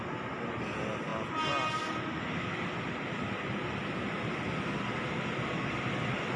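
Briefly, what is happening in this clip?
Passenger train carriages rolling along the track past a station platform, a steady rumble of wheels on rails.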